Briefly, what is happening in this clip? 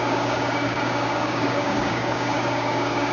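Steady, unchanging hum of an electric fan or blower with a faint high whine above it.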